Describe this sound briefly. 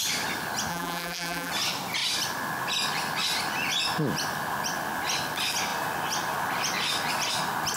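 Small birds chirping in short, repeated high calls, over a steady faint background hum.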